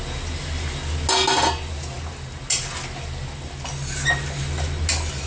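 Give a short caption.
Metal kitchenware clinking and knocking.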